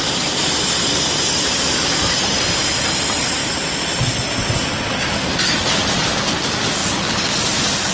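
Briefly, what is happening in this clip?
Semi-trailer's tandem tires scrubbing and dragging sideways across the pavement as the trailer is twisted through a very tight turn while backing.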